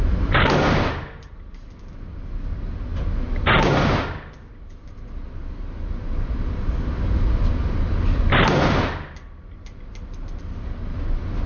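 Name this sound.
rifle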